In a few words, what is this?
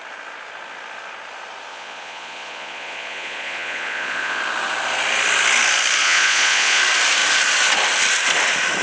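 jet airliner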